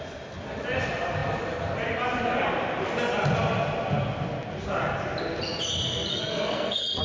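Players' voices and shouts echoing around a large indoor basketball hall during a stoppage, with several short high-pitched sneaker squeaks on the wooden court near the end.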